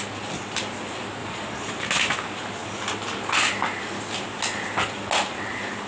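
Craft handling sounds: about six short, sharp clicks and taps as a paper card and marker are moved about on a plastic pencil box, the last one the loudest.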